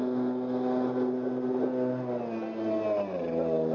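Stand-up jet ski engine running at a steady pitch under way, then dropping in pitch about three seconds in and climbing back up near the end.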